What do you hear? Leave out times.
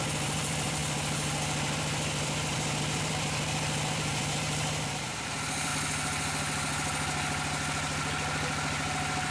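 Band sawmill running steadily with its blade cutting lengthwise through a long teak log. A constant machine hum sits under a broad hiss from the cut.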